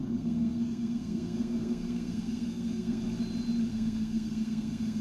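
Inboard engine of a wakesurf tow boat running steadily under way, a low drone, with water churning in the boat's wake.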